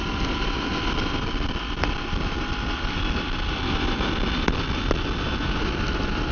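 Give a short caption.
Motorcycle cruising at a steady speed: a constant rush of wind and road noise over a faint engine drone that eases slightly lower in pitch.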